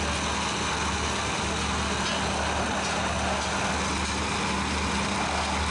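Countertop electric blender running steadily, blending a milkshake: a constant motor hum.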